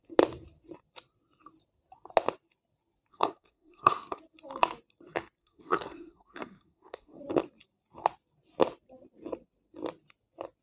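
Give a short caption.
Close-miked crunching and chewing of a hard, brittle piece of baked clay.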